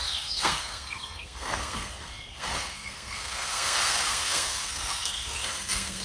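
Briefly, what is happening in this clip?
Straw being forked and shaken out with a pitchfork, a faint dry rustle with small knocks, while small birds chirp in the background.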